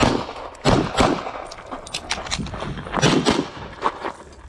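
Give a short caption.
Semi-automatic pistol firing about two dozen shots, mostly in quick pairs.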